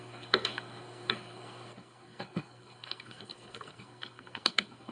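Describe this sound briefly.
Screwdriver driving the screws that fasten a plastic blank cover plate onto a plastic electrical box.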